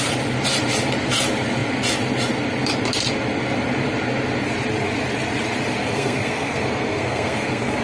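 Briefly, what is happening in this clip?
Water boiling in a speckled enamel pot: a steady seething noise over a low mechanical hum.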